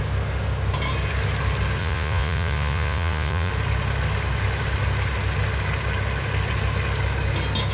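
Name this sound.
cooking pot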